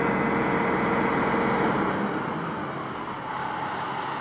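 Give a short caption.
Aerial fire truck's diesel engine running steadily with an even hum.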